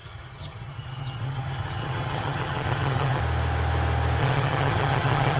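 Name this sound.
train engine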